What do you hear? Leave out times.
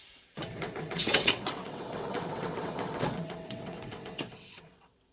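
Plastic bottle blow-moulding machine working through a cycle.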